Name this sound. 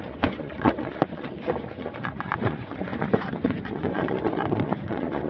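footsteps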